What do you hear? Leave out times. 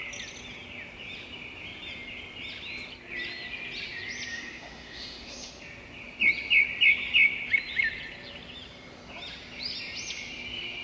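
Small birds chirping and twittering.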